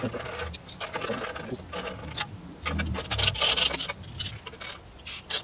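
Hand tools working metal on a bare Ford Barra engine: irregular metal clicks and scraping, with a louder rasping stretch a little past halfway.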